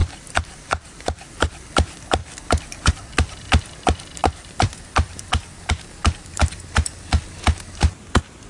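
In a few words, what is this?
mortar and pestle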